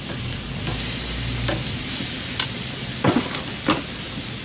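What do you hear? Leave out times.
Chicken leg quarters sizzling on a hot charcoal grill grate: a steady hiss. Irregular sharp clicks come as the metal tongs knock against the grate and the pan while more pieces are laid down.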